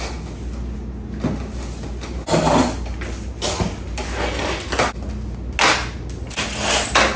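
Portable folding table being flipped over and folded: its metal legs and plastic top clatter, knock and click in a string of separate strokes, with the sharpest clack about five and a half seconds in.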